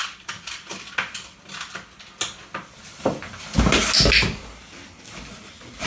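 A puppy's paws scrabbling and thumping in a cardboard shoebox, with light clicks of claws on a hard floor; the loudest knocks and thuds come about four seconds in as she climbs into the box.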